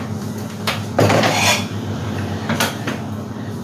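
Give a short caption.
Salad being dished out with a serving utensil: irregular clinks, knocks and scrapes against a plastic mixing bowl and a glass serving bowl as the shredded cabbage and crunchy ramen-noodle coleslaw is scooped across.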